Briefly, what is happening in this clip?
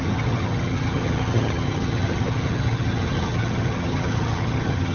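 Tractor engine running steadily under load while pulling a small square baler through grass hay, a constant low drone with the baler's machinery running along with it.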